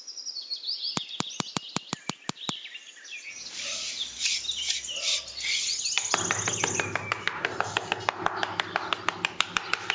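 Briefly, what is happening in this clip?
Birds chirping, with rapid even clicking.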